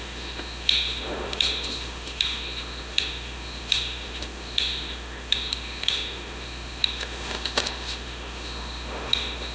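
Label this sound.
glue gun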